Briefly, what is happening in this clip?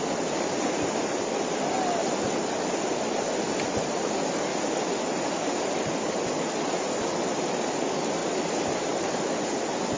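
Fast-flowing mountain river rushing over stones: a steady, unbroken rush of white water.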